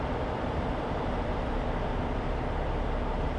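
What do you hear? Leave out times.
Steady, loud drone of heavy machinery running.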